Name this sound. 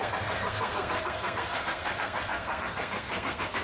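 steam locomotive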